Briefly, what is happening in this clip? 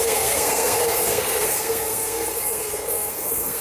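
Chuo Line E233 series electric commuter train running past at close range.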